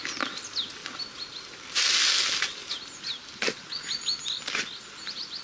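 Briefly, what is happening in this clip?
Shovel blade cutting and scraping into dry soil and leaf litter.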